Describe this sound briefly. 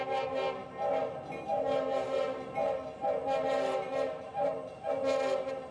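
EMD GP40-2 diesel locomotive working hard in notch 8 as it approaches, its engine a steady heavy rumble.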